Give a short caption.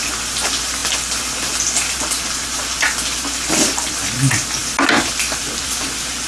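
Slices of pork belly sizzling on a griddle plate: a steady high hiss with scattered small pops.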